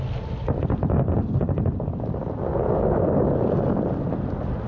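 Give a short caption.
Fireworks bursting.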